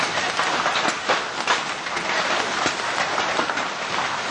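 Giant hailstones pelting down in a heavy storm: a dense, loud clatter of many sharp knocks as the stones strike the ground and hard surfaces, over the steady hiss of heavy rain.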